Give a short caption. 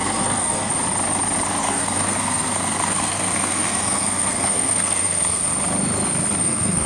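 AgustaWestland AW139 helicopter's main rotor and twin turboshaft engines running as it flies in low and comes to a hover just above the ground, with a steady high turbine whine over the rotor noise.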